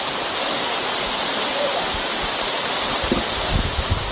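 Small waterfall splashing steadily down over rocks, a continuous rushing hiss. A few low thumps break in about three to four seconds in.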